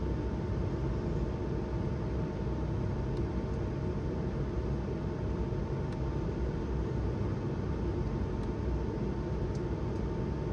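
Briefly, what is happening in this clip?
Airbus A220-100 cabin noise: a steady, unchanging rumble of the Pratt & Whitney PW1500G geared turbofans and airflow, with two steady hum tones running over it.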